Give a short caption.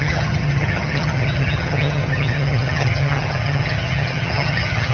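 Water sloshing softly as a person wades waist-deep through a pond, over a low steady rumble.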